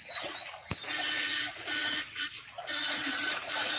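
Homemade backpack electric-fishing shocker buzzing in repeated on-off pulses of about half a second as its current is switched into the water, starting about a second in.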